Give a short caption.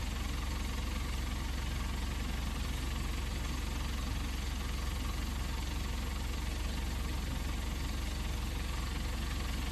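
Engine of a safari canter (open tourist bus) running steadily with a constant low rumble as the vehicle drives along.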